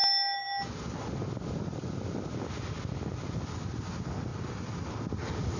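A bell-like notification chime rings for just under a second, then gives way to steady, dense rumbling noise from flux-cored arc welding work as the wire spool feeds.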